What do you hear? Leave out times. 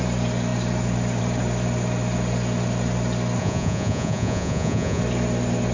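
Aquarium pump running with a steady low hum over a faint watery hiss.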